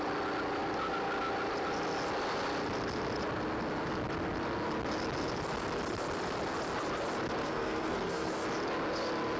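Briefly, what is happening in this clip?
Racing kart's engine running hard, heard through an onboard camera mic with heavy wind and vibration noise.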